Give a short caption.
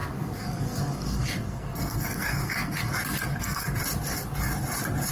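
Oxidized soldering iron tip being scrubbed in a copper wire-wool tip cleaner.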